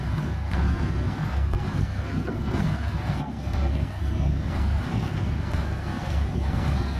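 A walking piling rig's power unit and hydraulics run with a steady low rumble that swells and dips while the rig steps along on its hydraulic foot pads.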